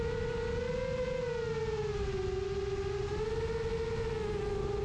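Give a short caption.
A 7-inch FPV quadcopter's brushless motors and propellers whining in flight.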